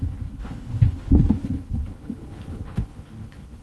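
A few faint, low thumps and knocks in a quiet room, the loudest about one and a half seconds in.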